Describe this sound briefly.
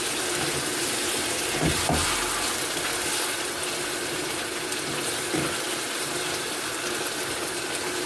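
Curry sauce with chicken sizzling and simmering in a frying pan, stirred with a wooden spoon, the hot water just added to it. A few short knocks stand out.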